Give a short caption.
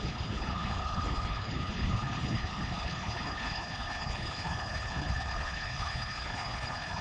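Zip line trolley's pulleys running fast along the cable: a loud, steady whine of several tones over wind rushing on the microphone.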